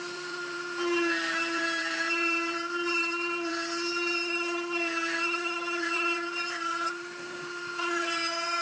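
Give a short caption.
Dremel rotary tool spinning a wood burr and grinding into oak: a steady high motor whine, with rougher, louder cutting noise that rises and eases off several times as the burr is worked into the wood.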